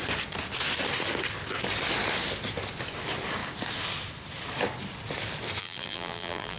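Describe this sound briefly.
Rustling and crinkling of a padded nylon camera backpack as hands lift an LCD viewfinder out of its compartment.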